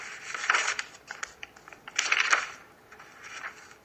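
Rustling and scratching handling noise in two main bursts, the louder about two seconds in, with a fainter rustle near the end.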